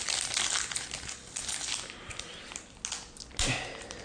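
Foil wrapper of an Upper Deck hockey card hobby pack being torn open and crinkled by hand. It starts with a sharp rip, crackles for a couple of seconds, and gives another sharp crackle about three and a half seconds in.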